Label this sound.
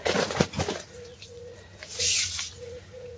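tent fabric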